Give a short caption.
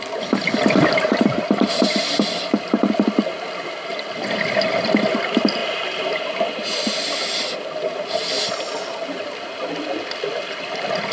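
Underwater recording of scuba divers breathing.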